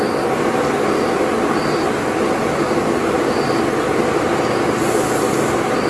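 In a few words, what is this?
cricket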